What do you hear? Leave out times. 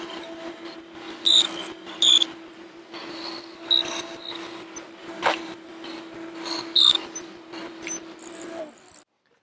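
Milling machine spindle running a half-inch end mill through purpleheart wood, fed by hand: a steady motor hum under scattered clicks and ticks of the cut.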